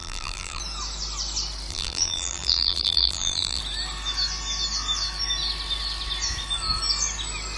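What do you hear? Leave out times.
Dawn chorus of British garden birds: several songbirds singing at once, with rapid repeated chirps and varied trilling phrases, over a steady low hum. A few short low sounds break in.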